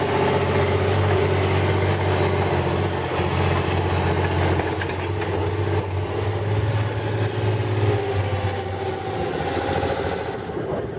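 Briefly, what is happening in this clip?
Diesel engine of a JSW Nikko BH45 hydraulic excavator running steadily under load while the boom and bucket are moved.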